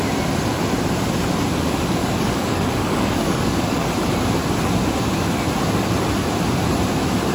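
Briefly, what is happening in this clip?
Fast-flowing mountain river rushing over rocks and small rapids: a steady, full rush of water with no breaks.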